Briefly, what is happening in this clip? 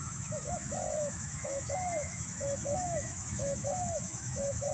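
Spotted dove cooing.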